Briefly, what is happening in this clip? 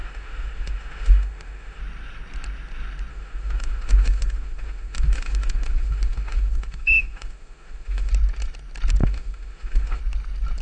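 Mountain bike descending a rough dirt trail, recorded from a helmet camera: heavy wind buffeting on the microphone, with frequent sharp knocks and clattering as the bike hits bumps and roots.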